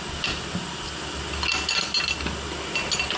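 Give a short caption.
Metal hand tools clinking and scraping against a Massey Ferguson 35 diesel engine's cylinder head while working a stuck fuel injector loose: scattered sharp clinks.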